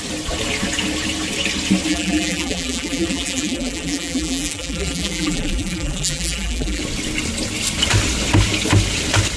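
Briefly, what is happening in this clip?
Steady rush of flowing stream water with scattered light knife clicks on a wooden cutting board.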